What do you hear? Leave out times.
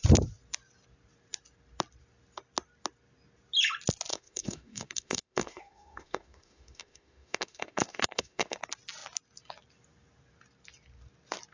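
Budgerigar biting and crunching beetroot with its beak: clusters of small, crisp clicks and crunches that come and go in bursts.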